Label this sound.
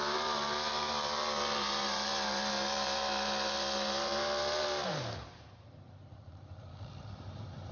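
truck engine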